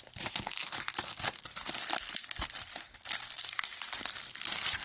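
Plastic shrink wrap being pulled and crinkled off a cardboard trading-card box by hand, in a run of irregular crackles.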